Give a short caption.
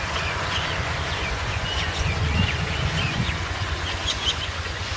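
Open-field ambience: a steady low rumble of wind on the microphone.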